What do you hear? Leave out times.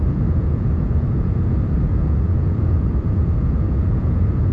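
Steady, even cabin drone of an Airbus A320 in flight, with engine and airflow noise heard from inside the cabin.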